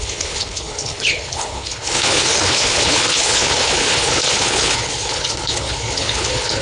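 Battered cauliflower pakoras sizzling in hot oil in a large aluminium pan, with scattered crackles. The sizzle grows loud about two seconds in as more battered pieces go into the oil, then drops back to a quieter, steady sizzle about five seconds in.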